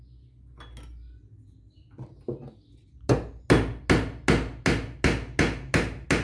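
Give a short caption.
Hammer blows on metal at a bench vise, knocking a steel pin out of a washing machine gear coupling piece.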